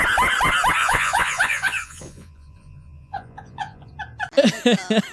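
A man laughing hard in quick repeated bursts. It dies down after about two seconds, then picks up again as a second fit of shorter, rhythmic laughs near the end.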